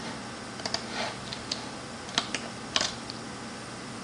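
Irregular light clicks from a computer mouse and keyboard, about ten in a few seconds, with faint room hiss between them.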